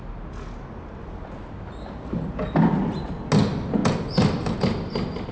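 Footsteps of several people walking on a hard floor: a series of sharp, uneven knocks that starts about two and a half seconds in.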